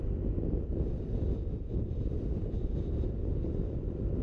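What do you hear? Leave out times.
Loud, steady wind rush buffeting the microphone of a helmet camera on a Yamaha NMAX scooter riding at road speed, with the scooter's running and road noise mixed into the low rumble.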